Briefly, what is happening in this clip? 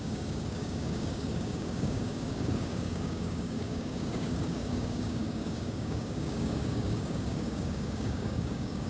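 Cab noise of a moving bus at highway speed: a steady engine drone and road noise with rattling and clatter from the body.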